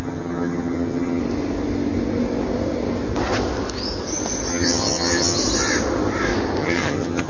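Birds calling over a steady low rumble: from about halfway through, a run of short repeated calls, roughly two a second, with a rapid high chatter above them.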